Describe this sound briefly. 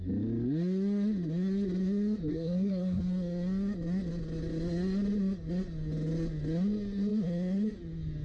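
Husqvarna motocross bike engine revving up and down over and over, close-up from on the bike. Long pulls end in sudden drops as the rider rolls off the throttle and shifts.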